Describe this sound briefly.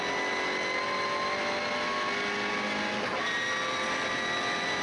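Onboard sound of a MINI Challenge race car's turbocharged four-cylinder engine pulling hard, heard from inside the stripped cabin. Its pitch climbs steadily in long pulls, broken several times by gear changes.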